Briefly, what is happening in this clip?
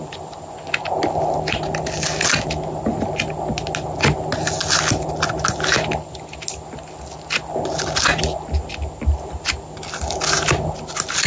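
Hands tearing soft clay out of a plastic palette tray and pressing it onto slime: irregular crunches, snaps and crackles.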